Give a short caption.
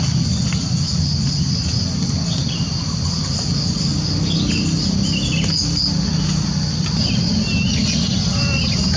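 Rural morning ambience.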